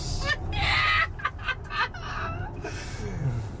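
Men laughing hard inside a moving car, in short breathy bursts over a steady low rumble of tyre and road noise. There is no engine sound from the electric drive.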